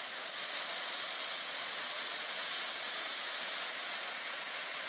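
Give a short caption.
Waterfall: a steady rush of falling water.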